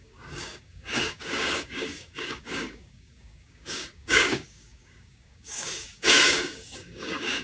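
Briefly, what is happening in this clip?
Close-up breathing: short, breathy sighs and sniffs in several groups.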